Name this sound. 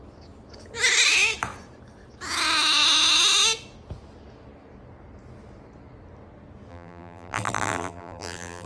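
otter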